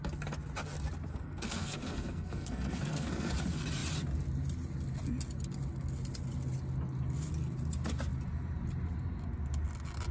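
Steady low hum of a car cabin with the engine idling, with scattered clicks, clatters and rustles of plastic takeout containers and utensils being handled.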